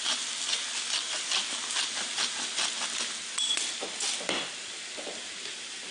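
Hand-twisted pepper grinder ratcheting in a run of short clicks, stopping about four and a half seconds in. A steady faint sizzle of greens cooking in the pan runs underneath.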